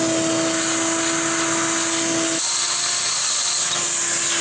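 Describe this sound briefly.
Vacuum cleaner running with a steady motor whine while sucking aluminum tapping chips out of a freshly tapped bolt hole in an aluminum cylinder head.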